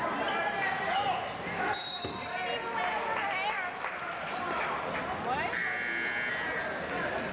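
Crowd chatter filling a school gym during a basketball game. A brief high whistle blast sounds about one and a half seconds in, and an electric scoreboard buzzer sounds for about a second near the end.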